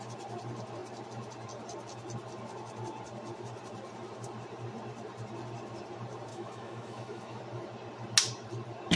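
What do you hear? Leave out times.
Lemon pepper seasoning shaken from its bottle over raw beef neck bones: a faint, rapid rattle of grains over a low steady hum.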